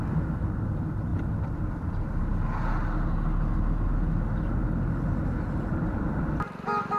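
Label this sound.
car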